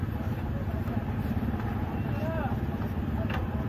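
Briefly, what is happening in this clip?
A metal spatula striking a large flat griddle (tawa) in quick, repeated clinks as minced meat is chopped and stirred. Behind it run a steady hum of street traffic with motorcycle engines and the chatter of voices.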